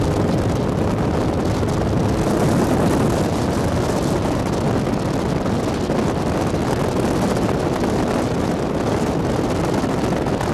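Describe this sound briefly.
Tiger sports car at speed.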